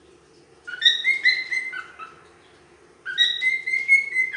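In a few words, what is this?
cockatiel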